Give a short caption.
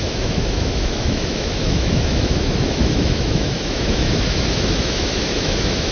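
Water rushing over a spillway in a steady, loud noise, with wind buffeting the microphone in gusts.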